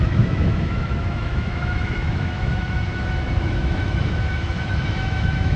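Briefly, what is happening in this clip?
Boeing 787-9's Rolls-Royce Trent 1000 jet engines spooling up to takeoff power.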